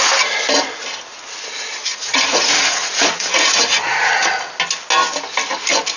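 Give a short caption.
Irregular metallic clicks, clinks and scraping as a brake caliper piston wind-back tool is worked against the piston of a Toyota Corolla rear brake caliper, turning the piston back into its bore.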